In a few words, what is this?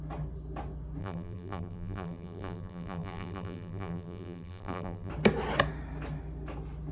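scissors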